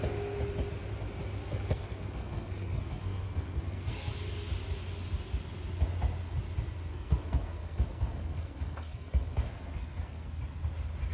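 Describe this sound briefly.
Meitetsu 6000 series two-car electric train pulling away.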